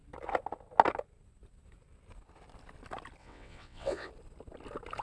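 Plastic toys being dug out of sand in a toy truck: faint scraping and rustling, with a sharp knock about a second in.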